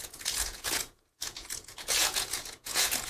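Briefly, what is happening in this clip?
Foil wrappers of Panini Prizm football hobby packs crinkling and tearing as packs are ripped open by hand, in three stretches of crackly rustling with short silent gaps between.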